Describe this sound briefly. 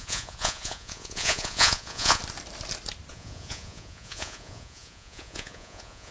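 A 2018 Classics Football hobby pack's wrapper being torn open by hand.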